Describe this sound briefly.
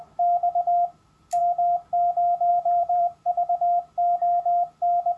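Morse code (CW) sidetone from an Icom IC-705 transceiver's monitor: a steady tone of about 700 Hz keyed on and off in dots and dashes by the radio's internal keyer, sent remotely from FLDigi over Wi-Fi. It is the sign that remote CW keying is working.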